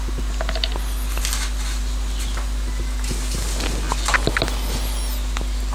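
Fingers pressing and rubbing along an adhesive magnet strip on a window frame, with faint taps and a quick cluster of sharp clicks about two-thirds of the way through, over a steady low hum.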